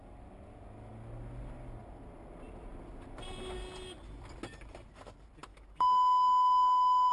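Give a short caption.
Car engine and road noise heard from inside a moving car.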